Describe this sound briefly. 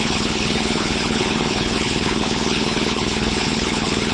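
Large table-mounted circular saw running steadily with a constant machine hum, its blade ripping through planks of waru wood with a broad hiss that shifts as the cuts go in and ease off.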